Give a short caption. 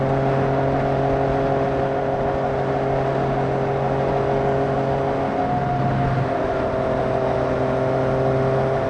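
Motorcycle engine running steadily at freeway cruising speed under wind rush, its note drifting slightly up and down.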